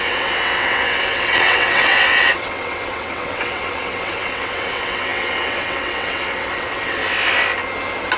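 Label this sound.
wood lathe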